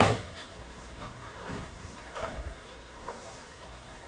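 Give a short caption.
Bowling-centre room sound: a low murmur of the crowd with scattered knocks and clacks of balls and pins.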